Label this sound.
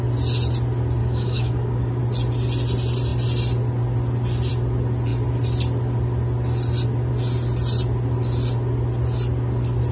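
straight razor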